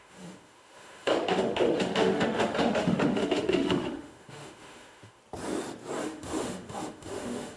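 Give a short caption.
Carpet being worked into the gap at the baseboard with a small hand carpet tool: quick scraping, rubbing strokes of tool against carpet backing and tack strip.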